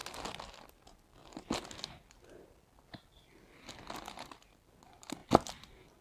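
Clear plastic protective film on a diamond painting canvas crinkling under a hand as it is smoothed and lifted, in several short rustling bursts, with one sharp click a little before the end.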